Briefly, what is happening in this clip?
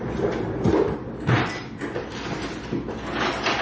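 Household clatter of hard things knocked and set down, like cupboard doors shutting and dishes moving.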